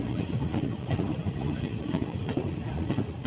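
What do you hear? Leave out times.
Sri Lanka Railways Class S12 diesel multiple unit running past, its wheels clattering rhythmically over the rail joints.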